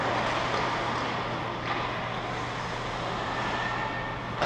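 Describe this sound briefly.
Ice rink noise during a hockey game: a steady low hum under a hiss of skates on ice.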